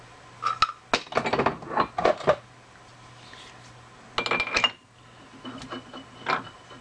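Steel tooling clinking and clattering in several bursts as a drill chuck is fetched and handled, some knocks ringing briefly, over a steady low hum.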